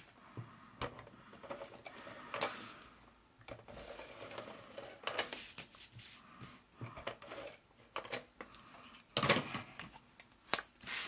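Sheets of cardstock being handled, slid and pressed on a table: irregular paper rustles, scrapes and small clicks and taps, with one louder rustle about nine seconds in.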